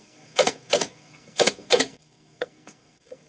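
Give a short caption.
Pneumatic brad nailer firing again and again, sharp irregular shots, some in quick pairs, as it drives brads into pine slats.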